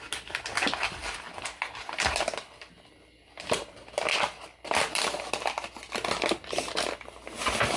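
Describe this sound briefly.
Paper packaging of corn muffin mix crinkling and tearing in irregular bursts, with short pauses, as the packets are opened and the dry mix is emptied into a disposable aluminium foil pan.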